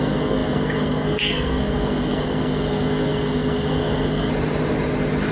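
A steady electrical hum made of several steady low tones, like a running appliance, with one brief sharp sound a little under one and a half seconds in.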